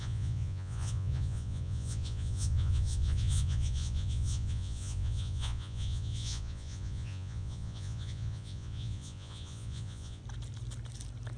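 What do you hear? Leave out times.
Shih Tzu chewing a lettuce leaf: many irregular crisp crunches and bites over a steady low hum.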